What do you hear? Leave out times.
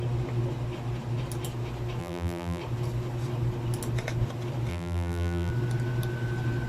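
Scattered small clicks and light scraping of a thin metal pick working corrosion off a water-damaged phone's midframe, over a steady low hum.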